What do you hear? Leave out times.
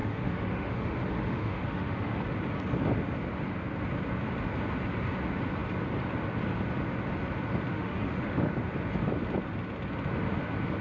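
Steady road and engine noise heard inside a car cruising at highway speed.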